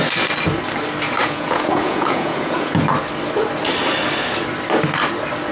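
A plastic food jar being opened and its lids handled on a wooden table: a scatter of light clicks and knocks as the screw lid and clear inner lid come off and are set down, with a short scrape about three and a half seconds in.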